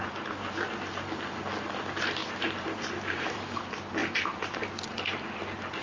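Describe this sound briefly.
Newborn husky puppies nursing, making scattered faint squeaks and clicks.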